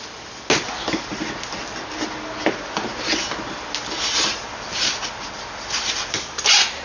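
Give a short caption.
Plywood pieces being handled and slid against each other on a workbench: scattered scraping and rubbing, with a couple of sharp knocks of wood on wood.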